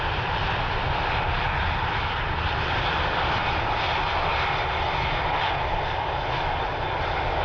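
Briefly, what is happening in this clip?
Airbus A320's jet engines during the landing rollout: a loud, steady rush of engine noise as the airliner slows on the runway.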